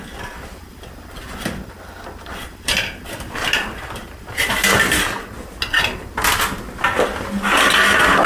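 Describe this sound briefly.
Light metallic clinks, taps and scrapes of a thin metal profile and hand tools being handled and measured.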